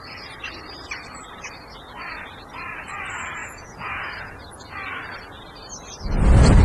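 A crow cawing faintly several times. About six seconds in, a much louder rushing noise with a deep rumble takes over.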